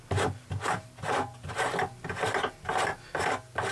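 Repeated rasping, rubbing strokes, about two a second, as something on top of a plastic glycol header tank is twisted by hand, most likely its filler cap.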